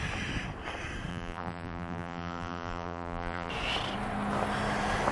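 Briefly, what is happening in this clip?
A vehicle driving along a wet, slushy street.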